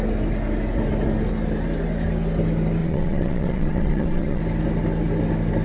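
A river cargo boat's engine running steadily while under way: an even, loud drone with a steady low hum.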